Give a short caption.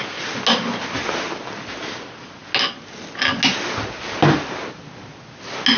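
Irregular sharp knocks and clinks of tools and wood being handled on a workbench around a hammer head clamped in a vise, about eight in all with short gaps between them.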